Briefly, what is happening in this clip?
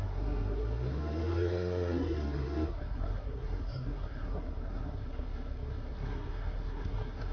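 A 2004 Suzuki GSX-R 600's inline-four engine idling with the bike stopped.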